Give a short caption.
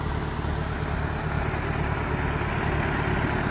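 Cockshutt 30 tractor engine running steadily at low speed with a fast, even low pulse, growing gradually louder as the tractor is eased into its parking spot.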